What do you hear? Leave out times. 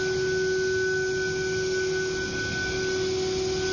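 CNC router spindle running at a steady high speed, a held whine over a constant rushing noise.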